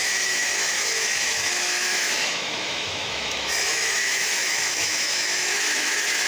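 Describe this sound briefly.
TIG welding arc burning at a tube joint.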